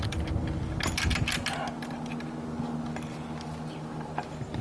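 Metal clicks and clatter from a strut being fitted into a camera dolly's track rail by hand: a few light clicks, then a quick cluster of sharp clicks about a second in, and a couple of faint ticks near the end.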